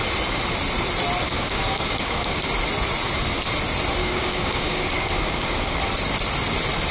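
The Omron micro switch of a Logitech wireless mouse clicks faintly as a screwdriver tip presses its plunger again and again, in quick runs of several clicks a second. The switch is being worked on for a double-click fault.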